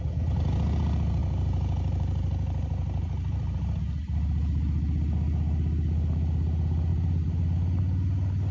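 Engine of the vehicle carrying the camera, running steadily under way with a strong low hum and a regular pulse. The engine briefly dips about four seconds in, then settles back to the same steady running.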